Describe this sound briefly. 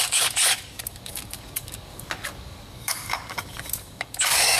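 Compact cordless impact wrench spinning out the 13 mm pulley bolts on a power steering pump, in about six short bursts, with small metal clinks of bolts and parts between them.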